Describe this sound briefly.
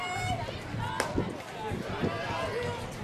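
Young girls' voices calling out and cheering, overlapping and high-pitched.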